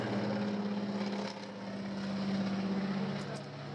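Small propeller-driven aircraft droning overhead, a steady engine tone that drops slightly in pitch about two and a half seconds in as the plane passes. It cuts off suddenly near the end.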